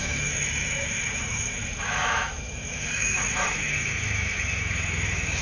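Refrigerated showcase's compressor running with a steady low hum while its refrigerant charge is set to 15 PSI. A short hiss comes about one and a half seconds in.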